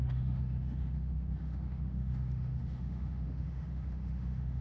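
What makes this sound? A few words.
boat engine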